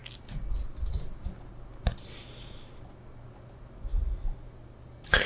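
A few faint, scattered keystrokes on a computer keyboard, with one sharper click about halfway through.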